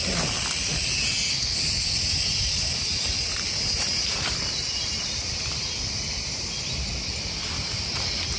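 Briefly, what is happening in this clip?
A steady, high-pitched insect chorus.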